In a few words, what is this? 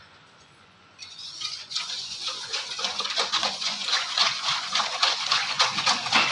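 whisk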